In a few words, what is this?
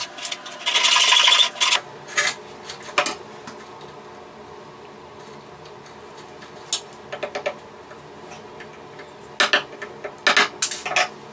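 hand saw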